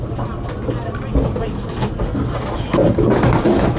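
Rustling and crinkling of shrink-wrapped trading-card boxes being handled, with a burst of crackling plastic about three seconds in.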